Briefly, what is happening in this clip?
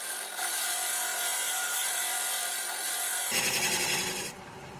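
A scraper shear scraping the inside of a hard, dense red mallee burl bowl spinning on a wood lathe: a loud, steady scraping with ringing tones.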